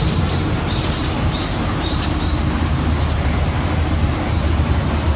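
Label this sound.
bird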